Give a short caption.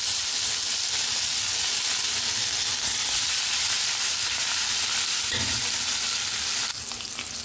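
Turmeric-coated hilsa fish steaks frying in hot oil in a stainless steel kadai: a loud, steady sizzle that starts suddenly as the fish goes into the oil. A few light clicks of a metal spoon against the pan.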